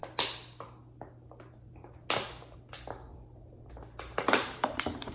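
Bottles being handled while vitamins are taken: a string of sharp clicks, taps and crinkles, busiest about four to five seconds in.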